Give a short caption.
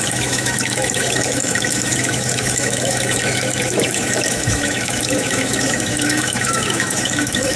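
Aquarium filter running: water bubbling and trickling with a constant patter of small drips and splashes, over a steady low hum.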